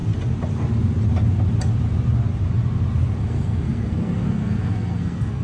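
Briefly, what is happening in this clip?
Steady low rumble of a running vehicle engine, with a few light metallic clicks as an L-shaped socket wrench works the scooter's front axle nut.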